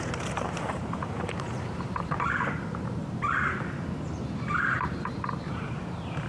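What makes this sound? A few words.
footsteps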